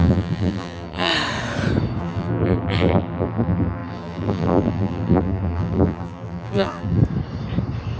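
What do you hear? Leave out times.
Intermodal freight train rolling past, a continuous rumble of steel wheels on rail, broken by irregular loud surges of noise.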